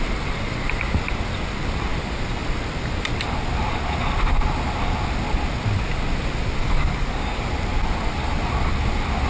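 Steady wind noise on the microphone of a camera riding on a moving bicycle, with tyre rumble on pavement and a few light clicks and rattles from the bike.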